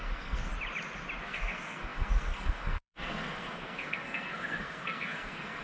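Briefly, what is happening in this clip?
Outdoor bush ambience.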